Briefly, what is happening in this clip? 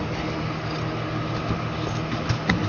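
A steady mechanical hum throughout, with scattered light clicks and knocks, about half a dozen, from hand work on the loosened AC drive belt and tensioner of a mini excavator's engine as the belt is worked off the pulleys.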